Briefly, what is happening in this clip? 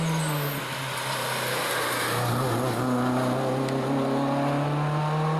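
A race-prepared hatchback's engine is revved hard up a hill-climb course. Its pitch repeatedly climbs through the gears and drops back for the bends.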